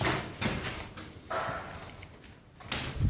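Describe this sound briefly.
Footsteps and rustling handling noise on a handheld phone moving through a room, irregular scuffs and clicks.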